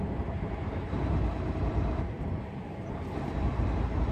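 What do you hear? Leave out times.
Semi-truck running down the road: a steady diesel engine drone with road noise, the level rising and falling slightly.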